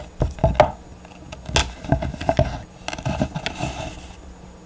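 Sharp clacks and taps of small hard objects being set down and moved on a hard surface, several in quick succession over the first couple of seconds, then a soft rustle of handling.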